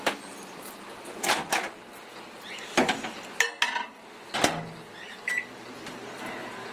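Microwave oven being loaded and started: the door opens, a ceramic plate clatters onto the turntable and the door shuts with a thump about four and a half seconds in. A short beep follows, then the oven runs with a steady low hum.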